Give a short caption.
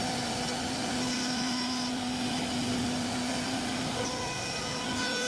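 Computer-controlled wood carving machine (CNC router) cutting wood: a steady spindle whine held over continuous cutting noise.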